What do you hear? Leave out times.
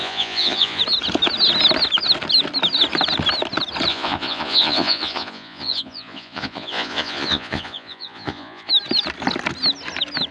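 A group of baby chicks peeping nonstop, many short high chirps falling in pitch and overlapping, with light knocks and rustling underneath.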